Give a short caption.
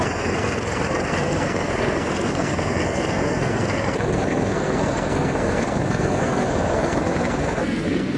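CH-53 heavy-lift helicopter running on the ground with its rotors turning, a loud, steady rush and thrum of rotor and turbine noise. The sound shifts abruptly several times.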